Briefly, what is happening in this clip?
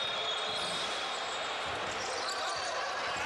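Basketball bouncing on a hardwood gym floor, with voices echoing around a large hall.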